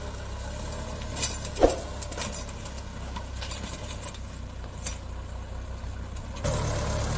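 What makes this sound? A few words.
tractor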